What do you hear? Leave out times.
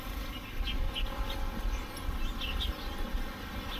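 Outdoor ambience.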